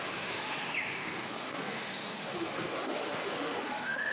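Forest insects keeping up a steady high-pitched drone, with a few faint short chirps and small clicks over it.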